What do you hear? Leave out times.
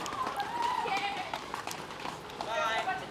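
Indistinct voices of a group talking while walking, with short ticks of footsteps on a paved path.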